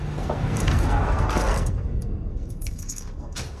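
Someone coming in through a front door: the door moving and clothes rustling, then a few clicks and light metallic jingling like keys about two to three seconds in. A woman's voice calls out right at the end.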